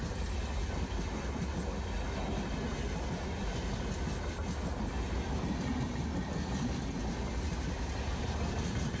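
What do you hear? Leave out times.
Passenger train coaches rushing past at speed at close range: a steady, loud rumble and clatter of wheels on the rails.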